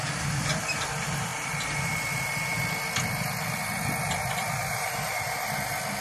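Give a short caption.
Farm tractor's diesel engine running steadily as it tows a silage trailer across a field.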